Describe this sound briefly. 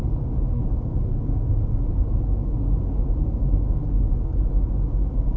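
Car driving at about 50 mph, heard inside the cabin: a steady low rumble of road and engine noise.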